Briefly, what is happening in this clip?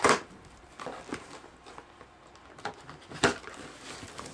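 Hands working open a taped cardboard parcel box: scratching and picking at the packing tape, with a few short sharp rips.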